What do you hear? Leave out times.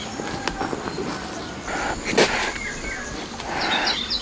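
Small birds chirping in short bursts, with several sharp clicks or knocks spread through and a low hum that comes and goes.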